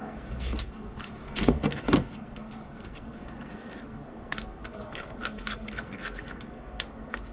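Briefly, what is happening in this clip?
Electric drum-type drain cleaning machine running, its cable spinning and rattling in a grease-clogged kitchen drain line.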